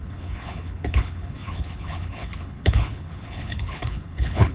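Bread dough being mixed in a glass bowl: a thin scraper and then fingers rub and scrape flour and wet dough against the glass, with a few dull knocks against the bowl.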